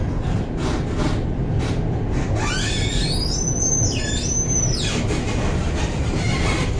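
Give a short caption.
A tram running on street rails, heard from inside the car.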